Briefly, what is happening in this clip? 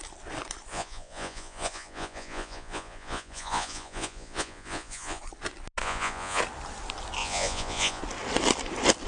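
Close-miked crunching of ice being bitten and chewed: a fast, crisp run of crunches.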